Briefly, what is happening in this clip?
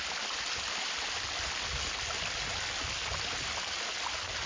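A stream of running water, with a steady, even rush.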